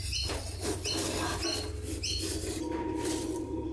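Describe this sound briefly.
Steel knife blades clinking against each other and the forge bricks as they are handled.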